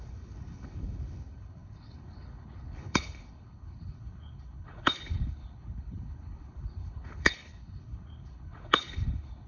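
Baseball bat hitting pitched balls during batting practice: five sharp cracks a second or two apart, several with a short ringing ping after the hit.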